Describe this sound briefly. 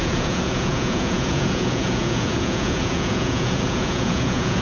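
Steady rush of air over a Schweizer SGS 2-32 glider's cockpit in flight, with a low steady hum underneath.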